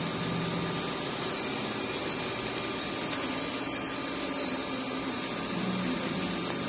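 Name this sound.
hum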